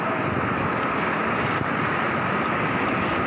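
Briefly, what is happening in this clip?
White-water river rapids rushing steadily over rocks, loud and close to the microphone.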